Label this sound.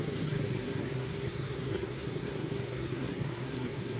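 vehicle engine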